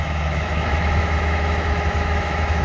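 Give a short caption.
2006 Bobcat T180 compact track loader's 2.4-litre four-cylinder turbo diesel running steadily as the machine drives and turns on its rubber tracks, with a few sharp knocks along the way.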